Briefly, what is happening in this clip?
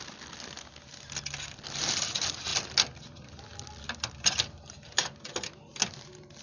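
Crinkling and rustling noises, coming in repeated bursts, with many sharp clicks and taps scattered through.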